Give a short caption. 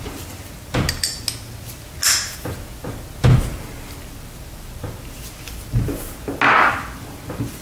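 Rusty steel sockets being slid off a metal socket rail and set down one by one on a work mat: a string of sharp metal clicks and clacks.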